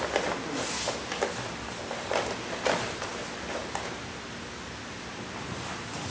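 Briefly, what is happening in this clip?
Scattered knocks and thuds of bare feet and bodies on vinyl-covered foam mats during aikido practice.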